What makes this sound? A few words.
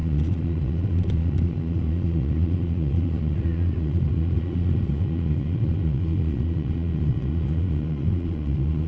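jet engine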